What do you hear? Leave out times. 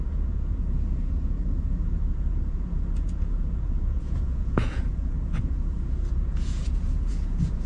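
BMW iX3 electric SUV driving: a steady low rumble of tyres and road noise.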